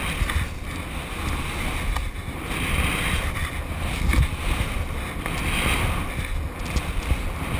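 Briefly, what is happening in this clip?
Skis swishing through fresh powder snow in a run of linked turns, the hiss swelling and fading with each turn, over wind rumbling on the microphone.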